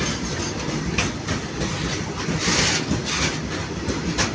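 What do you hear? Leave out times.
Loaded freight train of tarpaulin-covered BOXN open wagons passing at speed.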